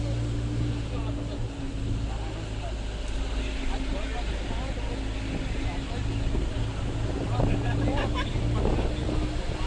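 Engine and road noise heard from inside a moving vehicle: a steady low drone with a faint hum running through it.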